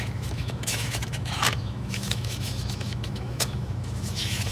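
Thin Tomoe River paper pages of a planner being turned and handled: soft rustles with a few light ticks and brushes, over a faint steady low hum.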